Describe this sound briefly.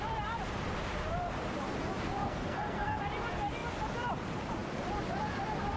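Rushing whitewater of a river rapid, loud and steady, churning around an inflatable raft, with wind buffeting the microphone.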